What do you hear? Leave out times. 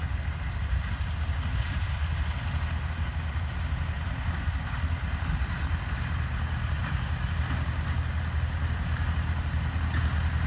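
Ford 4110 tractor's three-cylinder engine running steadily under load as it pulls a mower-conditioner through standing hay, a constant low drone.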